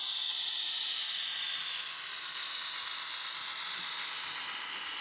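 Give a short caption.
H0 model Märklin Robel track machine running along the track with a boxcar in tow: a steady whirr of its motor and gearing with wheel noise on the rails.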